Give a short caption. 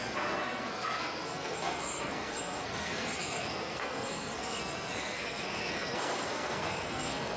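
Vehicle assembly-line machinery noise: a steady industrial din with scattered metal clanks and brief metallic squeals.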